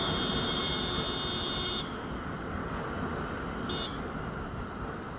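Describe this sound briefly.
Motorcycle riding through city traffic.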